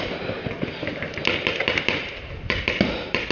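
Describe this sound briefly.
Paintball fire.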